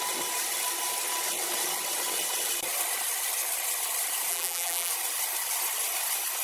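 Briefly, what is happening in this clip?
Horizontal band sawmill blade cutting lengthwise through a large squared timber block, a steady mechanical sawing noise with a high hiss and several steady tones from the running machine.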